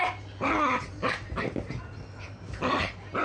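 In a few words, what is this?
dog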